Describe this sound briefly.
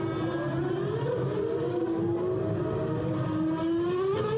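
Onboard sound of a McLaren Formula One car's engine accelerating hard.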